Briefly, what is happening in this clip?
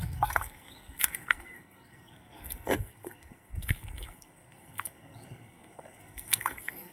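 Wet pond mud squelching and sloshing in irregular bursts as it is worked by hand, with a few sharp clicks.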